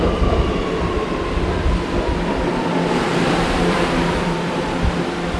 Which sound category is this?
Sound effects > Vehicles